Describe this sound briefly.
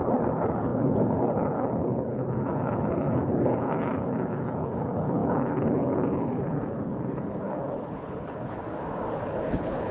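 Jet aircraft flying overhead: a loud, continuous engine roar whose pitch wavers slowly.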